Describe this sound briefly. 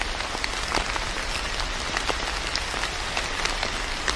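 Steady rain falling, with many scattered single drops ticking on surfaces near the microphone.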